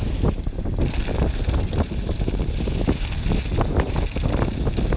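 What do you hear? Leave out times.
Downhill mountain bike riding fast over a gravel trail: wind rushing over the action-camera microphone, tyres on loose gravel, and the bike rattling and knocking over bumps, with two brief lulls.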